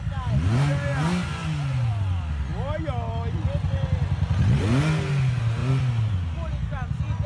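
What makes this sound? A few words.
vehicle engine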